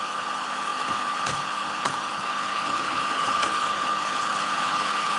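Small electric blower running steadily: a constant rush of air with a thin high whine, and a few light clicks and knocks of a board being handled.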